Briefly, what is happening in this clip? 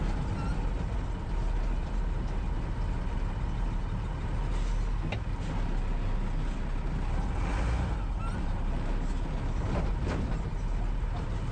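Unimog U 406's six-cylinder diesel engine running steadily as the truck drives along a gravel forest track.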